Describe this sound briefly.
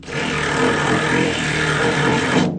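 Power drill boring a smaller pilot hole through the van's sheet-metal body. A short burst comes first.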